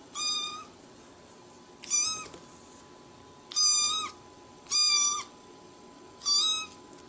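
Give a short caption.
Cats meowing in short calls that bend in pitch, some overlapping and some rising.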